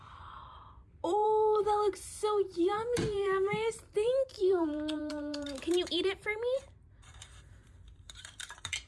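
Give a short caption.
A young child's voice making wordless, high-pitched vocal sounds with held and gliding notes.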